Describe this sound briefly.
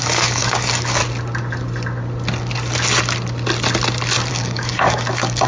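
Plastic wrap crinkling as it is pulled and crumpled off a head of iceberg lettuce.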